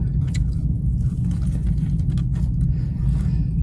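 Close-up chewing of a mouthful of savory egg crepe wrapped around a Chinese donut: faint, irregular wet mouth clicks over a low steady hum.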